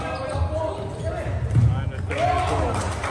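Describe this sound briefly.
Floorball players shouting calls to each other, echoing in a large sports hall, over frequent low thuds from play on the court floor.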